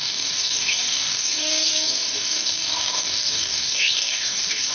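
Oil sizzling steadily under whole eggplants frying on a hot iron tawa, with a short sharp click about four seconds in.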